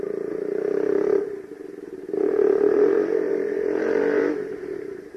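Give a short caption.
Sport motorcycle with a loud aftermarket exhaust, ridden.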